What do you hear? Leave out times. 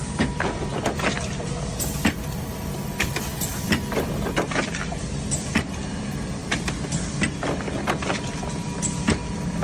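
Factory machinery running with a steady low hum, broken by irregular sharp clicks and clacks.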